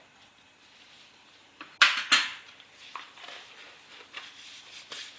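Measuring spoon knocked sharply twice against a mixing bowl while baking powder is added to a cake batter, followed by lighter clinks and scrapes of kitchen utensils.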